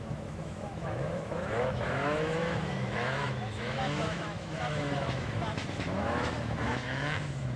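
BMW E30 rally car driven hard on a dirt and grass course, its engine revs climbing and dropping back several times as it comes closer and passes. It grows loud about a second in and fades near the end.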